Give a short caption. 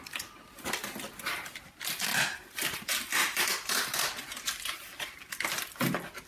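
Cardboard and thin plastic toy packaging crinkling and rustling as it is handled and pulled at, with scattered clicks and taps.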